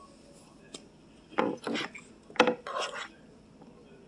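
Metal spoon scraping against a bowl while scooping fried rice: a faint click about a second in, then a few short scrapes.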